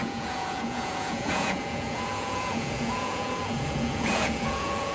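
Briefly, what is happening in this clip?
3D printer running, a steady whir with short tones that jump between pitches as the motors move.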